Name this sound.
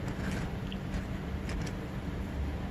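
carburettor parts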